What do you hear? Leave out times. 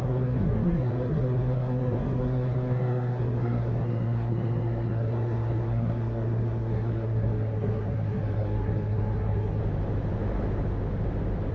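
Cessna 172's piston engine and propeller running steadily, heard as a loud drone inside the cockpit while the plane descends on final approach.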